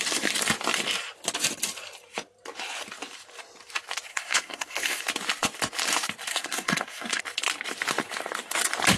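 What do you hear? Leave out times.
Padded plastic mailer and its foil-lined inner wrapping being slit with a utility knife, torn open and handled: irregular crinkling and tearing of plastic with many sharp crackles.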